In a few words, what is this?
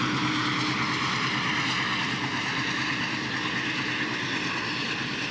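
freight train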